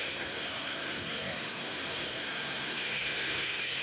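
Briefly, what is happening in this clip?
A power tool running, its loud hiss dropping out briefly several times over a steady whine.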